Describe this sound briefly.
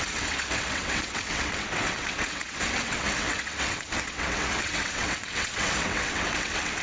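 MIG welding arc on steel plate, a continuous dense crackle and sputter of spatter as a bead is run without a break, with a steady low hum underneath.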